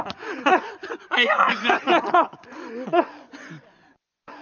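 Excited voices calling out greetings, with laughter, which break off briefly near the end.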